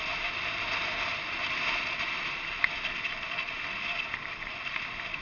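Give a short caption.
Wind rushing over a vehicle-mounted camera's microphone, with steady road and traffic noise from riding along a busy road, and a few short sharp knocks from bumps along the way.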